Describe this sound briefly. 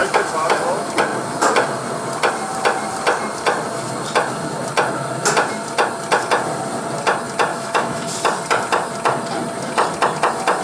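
Automated VIN marking machine stamping the vehicle identification number into the steel floor tunnel of a Porsche 911 body.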